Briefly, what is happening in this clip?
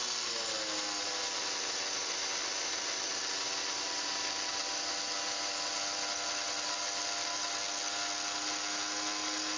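DX-CD2 disc destruction device running a cycle on a split DVD half: a motor whine over a strong high hiss.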